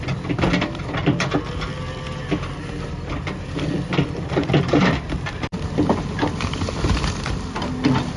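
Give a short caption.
JCB 3DX backhoe loader's diesel engine running steadily under load while its bucket pushes over an old brick-and-stone wall, with repeated knocks and the clatter of falling bricks and rubble.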